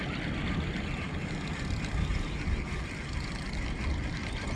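Steady low rumble and rush of a small boat under way on calm water.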